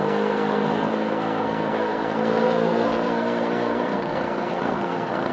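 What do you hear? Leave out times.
Motorcycle engine running under way.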